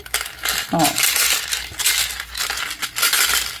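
Small pebbles going into a clear plastic soda bottle, a dense run of small clicks and rattles as they hit and roll against the thin plastic, which crinkles in the hand.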